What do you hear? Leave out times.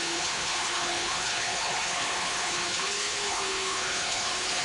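Waring Margarita Madness blender's motor running at speed, churning a thick frozen mix. Its whine wavers in pitch, dipping and recovering a few times as the load on the blades shifts.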